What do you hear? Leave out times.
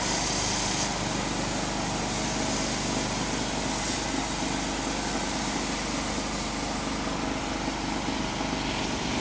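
Pressure washer running steadily, with the hiss of its rotary surface cleaner's spinning water jets on concrete.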